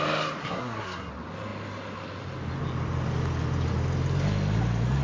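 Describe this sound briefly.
Sports-car engines revving hard one after another as the cars drive off.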